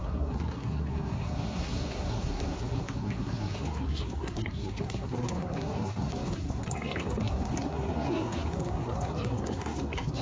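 Water trickling off the front edge of a stone on a backyard fountain and dripping into the pond below. It makes a continuous run of many small drips over a steady low wash.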